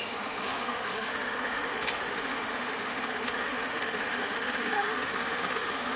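LNER Peppercorn A1 Pacific No. 60163 Tornado, a three-cylinder steam locomotive, approaching at speed. Its rapid exhaust beats grow slowly louder as it nears.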